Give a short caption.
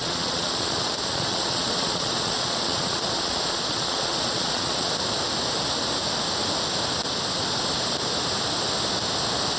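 Steady hiss of radio receiver static from an SDRplay RSP1 software-defined radio demodulating upper sideband on the 436.7 MHz UHF satellite downlink, with no clear signal standing out of the noise.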